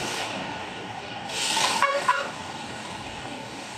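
Two short vehicle-horn toots about two seconds in, just after a brief hiss, over steady background vehicle noise.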